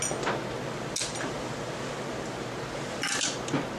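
Small hard makeup containers clicking and clinking as they are handled: a few scattered sharp taps, then a quick cluster of clinks about three seconds in.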